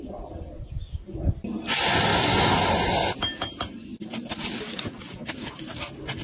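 A loud hiss lasting about a second and a half, starting about one and a half seconds in, then a quick run of scraping strokes as a metal blade scrapes casting sand over a freshly poured silver shovel blade in its open sand mould.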